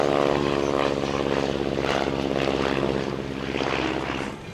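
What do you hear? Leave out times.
Radial engines and propellers of Stearman biplanes passing low and close, loud and steady.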